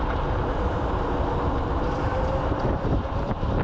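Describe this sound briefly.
Wind buffeting the microphone and tyre rumble from an electric scooter riding along a road, with small knocks from bumps.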